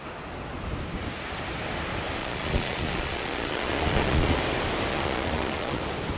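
Wind buffeting the microphone: a rushing gust with a low rumble that swells to a peak about four seconds in, then eases.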